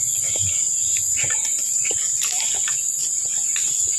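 Steady high-pitched insect chorus, like crickets, with scattered soft clicks and knocks throughout.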